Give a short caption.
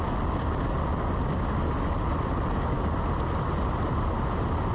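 Cessna 172 in flight, its piston engine and propeller droning steadily with rushing wind noise.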